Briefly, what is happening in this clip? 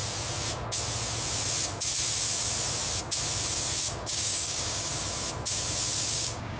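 Gravity-feed paint spray gun hissing as it sprays primer.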